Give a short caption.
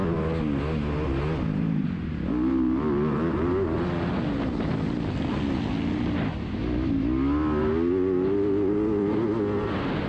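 Yamaha YZ250F's 250 cc four-stroke single-cylinder engine heard from on the bike, revving up and dropping back over and over as the rider opens and closes the throttle and shifts through the corners and straights of a motocross track.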